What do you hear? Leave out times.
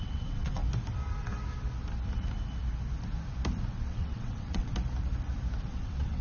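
A handful of sparse, sharp clicks from a computer keyboard being operated, over a faint low steady hum.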